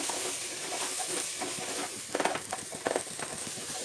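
Spatula stirring rice and vegetables in a pressure cooker pot: scattered scrapes and light knocks over a faint, steady sizzle.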